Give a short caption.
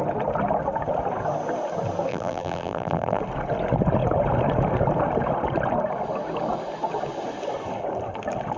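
Scuba diver breathing underwater through a regulator: a steady rushing of air and water.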